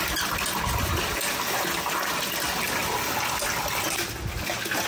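Water from a hose running into cow dung in a round concrete mixing tank while the slurry is stirred, with uneven sloshing and splashing.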